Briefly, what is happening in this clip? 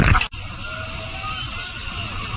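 Wind and road noise on a bicycle-mounted microphone during a road ride, broken by a few short, loud warbling voice-like calls and some sharp clicks.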